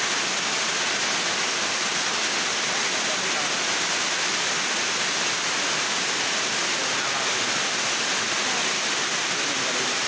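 Rain falling steadily, an even, unbroken hiss.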